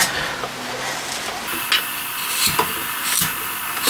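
Carving gouge cutting a wooden blank by hand: about half a dozen short, faint, crisp cuts, spaced unevenly, as chips are pared off with twisting strokes.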